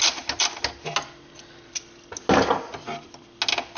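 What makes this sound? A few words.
hand tools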